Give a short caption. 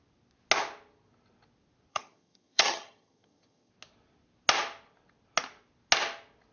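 Hammer blows on a steel punch, driving a pin out of a tractor's steering linkage. About two dozen sharp strikes, each ringing briefly.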